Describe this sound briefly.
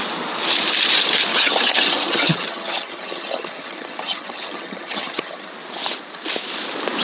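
Brush and bramble branches rustling, crackling and scraping as people push through a thicket.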